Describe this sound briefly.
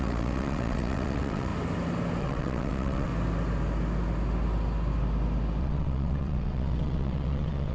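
The 6.7-litre turbo-diesel engine of a 2018 International 4300 box truck idling steadily, a low even drone that holds the same pitch throughout.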